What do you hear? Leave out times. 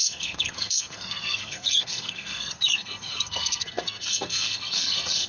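Zebra finches calling non-stop.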